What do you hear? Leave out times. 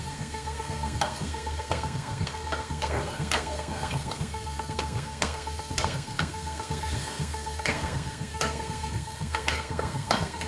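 Thick curry sauce simmering and sizzling in a frying pan on a gas burner, with about a dozen sharp, irregular pops and clicks. A faint steady hum runs underneath.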